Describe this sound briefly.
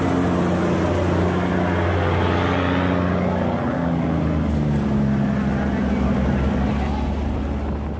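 Diesel engine of a steel cargo barge running steadily under way at close range, its low drone stepping slightly in pitch, over the churn of its propeller wash.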